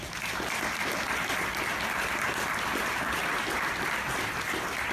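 Audience applauding: a dense clatter of many people's handclaps that starts suddenly and goes on steadily.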